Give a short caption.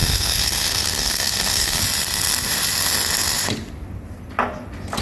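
Wire-feed arc welding with gas-shielded flux-cored wire (Lincoln DC-400 power source with LN-25 Pro feeder, argon/CO2 gas) on steel plate: a steady crackling, sizzling arc as tack welds are laid.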